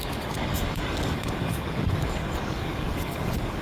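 Screwdriver turning a small screw out of the side of a plastic backup-camera housing: a few light clicks, two sharper ones about a second and one and a half seconds in, over a steady background hiss.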